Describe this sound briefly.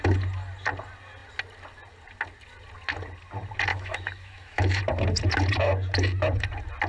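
Paddle strokes and water splashing and slapping against a stand-up paddleboard, in irregular sharp splashes over a low rumble that swells and fades.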